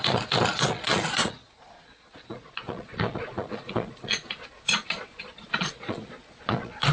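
A hammer rapping a box-end wrench to tighten the cylinder base nuts on a Polaris triple two-stroke snowmobile engine: a quick run of sharp taps, about six a second, that stops after a second and a half. Lighter clicks and taps of tools and parts being handled follow, with a few louder knocks near the end.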